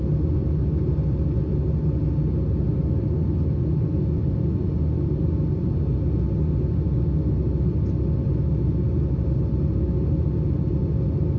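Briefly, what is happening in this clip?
Steady cabin noise of a Boeing 757-200 in flight, heard from a window seat by the wing: a deep, even rumble of engines and rushing air, with a faint steady hum running under it.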